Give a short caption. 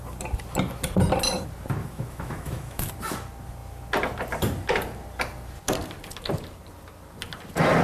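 Scattered light clicks and taps of bearings being pressed into hard skateboard wheels.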